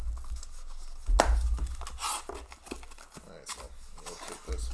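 A blade slicing the packing tape along the seam of a cardboard case, then the cardboard flaps being pulled open and handled, with many small clicks and scrapes and a sharp knock about a second in.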